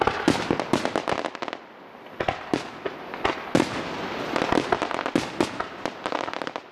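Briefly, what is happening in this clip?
Aerial fireworks display.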